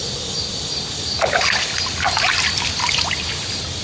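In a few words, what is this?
handling noise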